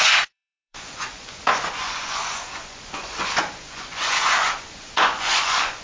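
Flat hand spreader scraping white Fevicol wood glue across a plywood board in a series of separate strokes, several starting with a sharp tap as the blade meets the wood.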